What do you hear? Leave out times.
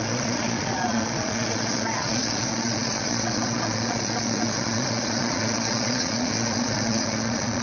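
US Navy LCAC air-cushion landing craft running on its air cushion, its gas turbines, lift fans and two ducted propellers making a loud, steady rushing noise with a constant hum.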